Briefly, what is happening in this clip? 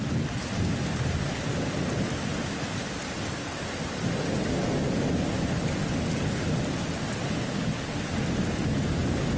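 Steady rain hissing throughout, with rolling thunder.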